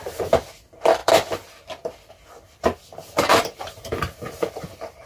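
Cardboard boxes being handled: an inner box is slid and lifted out of a larger one, with scuffs, light taps and a sharp knock about a second in, then a longer rustling scrape a little past halfway.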